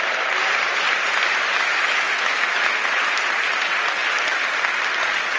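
Large seated audience applauding, a dense, steady clapping that holds at an even level.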